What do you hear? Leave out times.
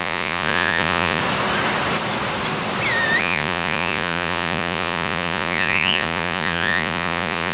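A bird calling repeatedly.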